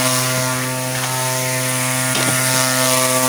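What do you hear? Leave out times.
Small electric string trimmer with its motor in the cutting head, running with a steady whine as the nylon line cuts grass.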